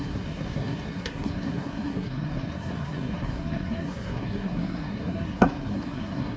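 Steady low hum of a kitchen fan while a rolled omelette cooks in a square pan, with one sharp tap about five and a half seconds in as wooden chopsticks strike the pan.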